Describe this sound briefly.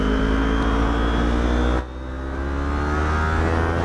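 Sport motorcycle engine accelerating through the gears. The pitch rises and falls back at each upshift, several times over.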